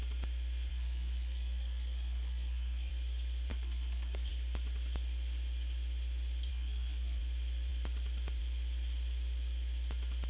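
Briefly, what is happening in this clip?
Steady low hum, with faint scattered rustles and scratches from a small dog squirming and rolling on a towel on a couch.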